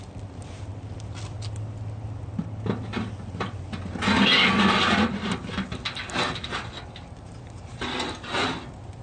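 Shovel scraping and sliding red-hot oak coals under a small charcoal smoker, loudest about four seconds in, with a few shorter scrapes near the end.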